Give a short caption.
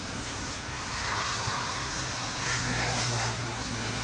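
Motor vehicle traffic: a steady low engine hum.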